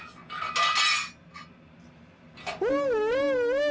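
A metal lid clattering onto a stainless steel saucepan to smother a burning oil fire, with a short metallic ring, in two bursts during the first second. About three seconds in, a loud warbling siren-like warning tone starts and holds.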